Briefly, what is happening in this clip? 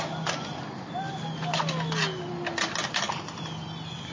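Handling noise from a handheld camera being carried on the move: a dozen or so irregular clicks and knocks.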